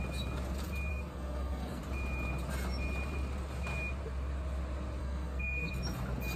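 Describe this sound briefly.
Kobelco hydraulic excavator's diesel engine running steadily while it demolishes the building, with scattered crashes and clatter of wooden and masonry debris.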